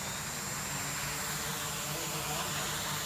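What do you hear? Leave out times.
Small 3D-printed quadcopter's electric motors and propellers buzzing steadily as it hovers low over the ground.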